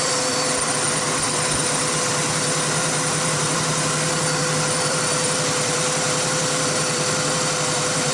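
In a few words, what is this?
vacuum cleaner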